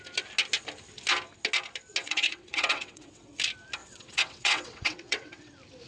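Live shrimp flicking and jumping in a nylon cast net over a basin as the net is worked by hand, making irregular sharp clicks and crackles.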